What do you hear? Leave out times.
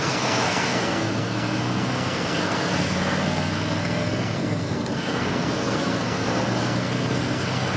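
Road and engine noise inside a moving car's cabin: a steady hum with tyre noise, broken by a few sharp clicks.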